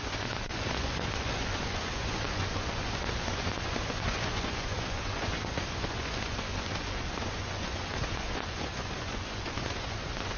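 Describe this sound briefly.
Steady hiss with a faint low hum and scattered sharp clicks and crackles: the noise floor of an old film transfer with no recorded sound.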